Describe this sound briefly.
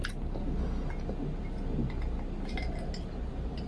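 A person drinking from a glass in gulps: a few faint, short clicks of swallowing and of the glass at the lips and teeth, over a low steady hum.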